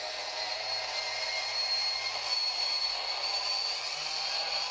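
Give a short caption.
Milwaukee M12 FUEL 1/4-inch straight die grinder running a carbide burr into thick steel tubing: a steady high-pitched motor whine with the grinding of the burr on the metal.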